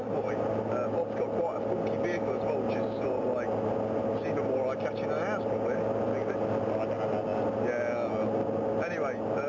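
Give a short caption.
Steady engine and road drone inside a Volkswagen Scirocco's cabin while cruising at a constant speed, with a constant humming tone running under the noise.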